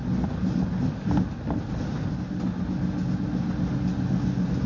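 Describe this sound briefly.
Heard from inside a moving city bus: the diesel engine and road rumble run steadily, the engine pitch rising and falling several times as the bus speeds up and changes gear.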